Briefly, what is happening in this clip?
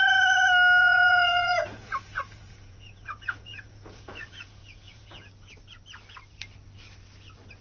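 Rhode Island Red chickens clucking and squawking in short bursts while one is caught and held.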